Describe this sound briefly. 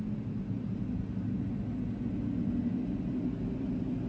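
Jet engines of a taxiing Boeing 777 running at low thrust close by, a loud, steady rush.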